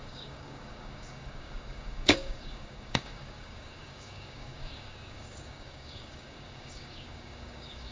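A 60-pound Mathews compound bow shooting: a sharp snap of the string on release, the loudest sound, a little under a third of the way in, then a second, fainter crack under a second later as the arrow pops the balloon and strikes the target 50 yards off.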